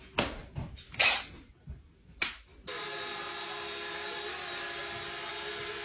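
Small toy quadcopter drone hovering, its motors and propellers giving a steady, even buzzing whine that starts about three seconds in. Before it come a few scattered knocks and clicks.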